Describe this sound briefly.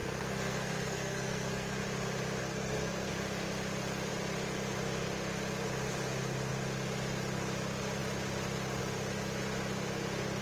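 Motorboat engine running steadily, under a continuous rush of water from its wake.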